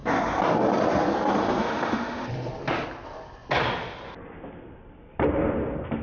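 Skateboard wheels rolling on concrete for about two seconds. Then come a couple of sharp board cracks and a short grind along a metal handrail. About five seconds in, the board slams down hard on the concrete, followed by a few smaller knocks.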